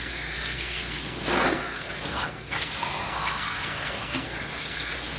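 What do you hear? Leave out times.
Water spraying from a pistol-grip hose sprayer onto a long-haired dog's wet coat in a grooming tub, a steady rush that cuts off briefly several times.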